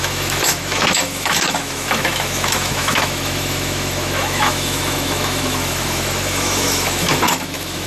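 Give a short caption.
John Deere 310A backhoe's engine running steadily while the bucket digs out a stump.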